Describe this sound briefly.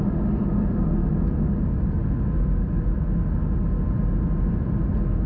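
Airbus A319 jet engines and cabin air running, heard from inside the cabin: a steady loud hum with several held tones.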